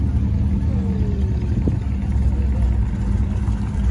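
Classic Chevrolet sedan's engine running at low speed as the car pulls away, a steady low rumble.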